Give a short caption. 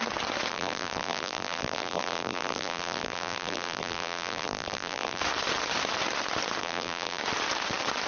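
Steady rain falling on a tarp shelter: a dense, even hiss of countless small drop impacts that keeps up without letting off.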